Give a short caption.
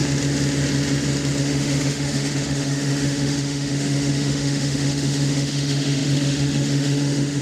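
Hazelnut harvesting machinery running steadily: a constant engine hum under a broad rushing noise.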